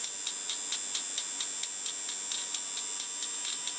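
Stripped-down blender motor and gear assembly running on a low-voltage supply, a steady high-pitched whir with a regular tick about three times a second.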